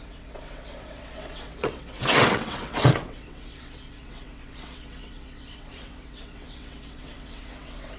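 Felt-tip marker squeaking and scratching faintly as a line is drawn on the side of a garbage can, broken about two seconds in by a loud scrape and a thump as the can is rolled over to a new position.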